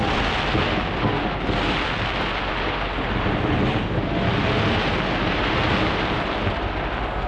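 Dense barrage of aerial fireworks bursting in rapid succession, the bangs and crackle running together into a continuous thunder-like rumble that swells a few times.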